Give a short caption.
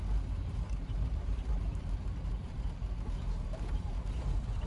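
Jeep driving: a steady, loud low rumble of engine and road noise.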